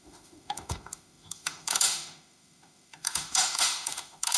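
Sharp mechanical clicks from the Nakamichi 600 cassette deck's pause mechanism being worked by hand: a few scattered clicks, a louder one about two seconds in, then a quicker run of clicks in the last second and a half. The mechanism has just been freed up from sticking.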